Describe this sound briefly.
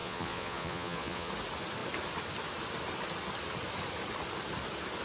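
Small mountain stream running and trickling between boulders, a steady rushing wash of water.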